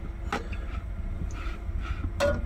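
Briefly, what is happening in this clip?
About half a dozen light, scattered clicks and taps of metal kitchen utensils: a metal potato ricer and a spoon knocking against the pot and a plastic bowl while boiled potatoes are loaded into the ricer.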